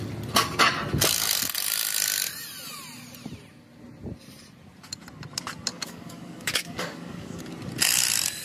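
Workshop tool noise during a diesel engine repair: scattered sharp metal clicks and knocks, with a loud burst of hiss about one and a half seconds in and another near the end.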